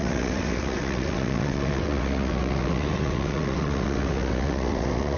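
Airplane in flight heard from inside the cabin: a loud, steady engine drone with a low hum and rushing air noise, unchanging throughout.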